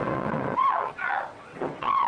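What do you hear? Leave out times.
High-pitched wailing cries over a hissy old film soundtrack. A long cry slides slowly downward.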